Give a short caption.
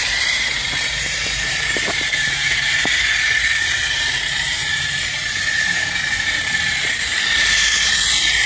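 Clockwork motor of a wind-up toy train running at full wind: a steady high whir that starts suddenly as the train is let go and carries on as it circles a loop of plastic track. A few faint ticks are heard along the way.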